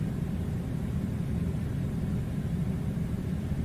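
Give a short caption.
Air conditioner running with a steady low rumble that does not change.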